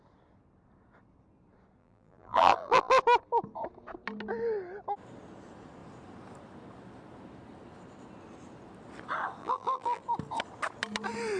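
A young man's loud shouts and laughter in short bursts about two and a half seconds in. Then a steady rolling noise of a scooter wheel on asphalt for about four seconds, and laughter again over the last two seconds.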